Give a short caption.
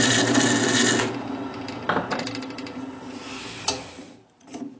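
Drill press running as a 1/4 inch bit drills a hole through a wooden blank.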